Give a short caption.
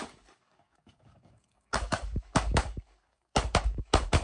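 Gunshots fired by a competitor shooting a timed stage: about a dozen sharp shots in quick pairs and short strings.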